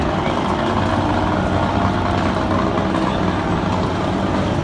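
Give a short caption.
Steady street traffic noise with a low, even engine hum from a motor vehicle.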